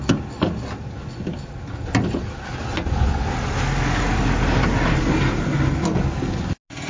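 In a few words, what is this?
engine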